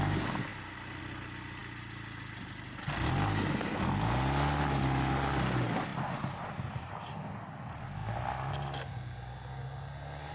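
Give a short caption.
2017 Jeep Renegade Trailhawk's 2.4-litre four-cylinder engine revving up and down as the Jeep spins doughnuts in deep snow.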